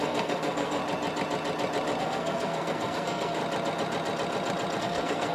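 Small electric domestic sewing machine running steadily at an even speed while stitching a seam, its motor hum overlaid by a rapid, regular needle rhythm.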